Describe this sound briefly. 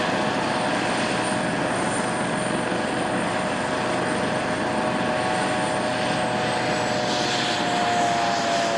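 Airbus AS365 N3 Dauphin twin-turboshaft helicopter running steadily, its turbines and rotors giving a constant whine over a heavy rushing noise.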